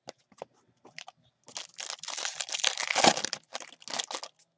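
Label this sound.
pack wrapper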